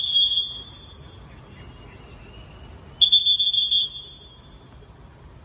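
A shrill, high-pitched trilling tone sounds twice, each blast under a second long and about three seconds apart.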